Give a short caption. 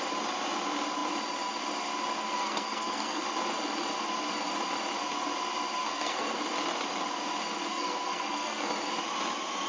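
Ninja Creami ice cream maker's motor steadily whining as it spins the blade through a frozen pint on the ice cream program.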